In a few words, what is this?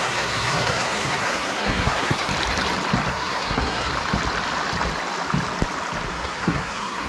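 creek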